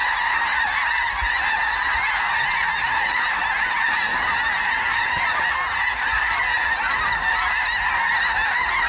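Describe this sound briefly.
Dense, continuous chorus of calls from a huge flock of snow geese flying overhead, thousands of birds calling at once.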